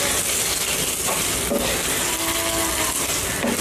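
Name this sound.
frying chicken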